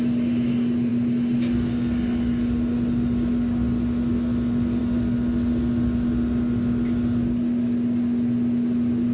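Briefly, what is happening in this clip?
Steady loud drone of running pizzeria kitchen machinery, the conveyor oven and fans, with one strong unchanging hum tone and a few faint clicks.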